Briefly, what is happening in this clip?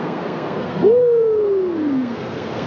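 Ocean surf washing and breaking over lava rocks at the shoreline, a steady rush of water with some wind on the microphone.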